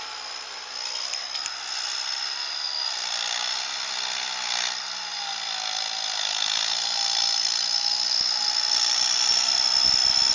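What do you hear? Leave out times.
Fiat 55-56DT tractor's diesel engine running hard at high revs, with a steady high-pitched whine over the engine noise.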